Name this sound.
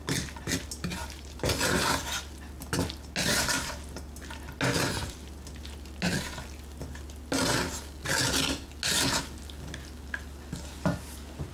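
cooking utensils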